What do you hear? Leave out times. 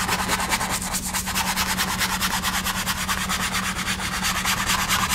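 A two-inch paintbrush scrubbing quickly back and forth on canvas, blending wet oil paint.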